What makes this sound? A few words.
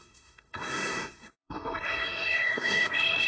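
cat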